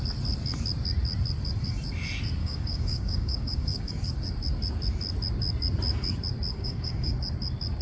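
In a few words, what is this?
insect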